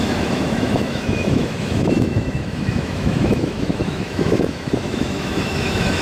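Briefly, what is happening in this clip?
Double-stack intermodal freight train's loaded well cars rolling past: a steady rumble of steel wheels on rail, with repeated knocks as the wheelsets pass and a faint high squeal running through much of it.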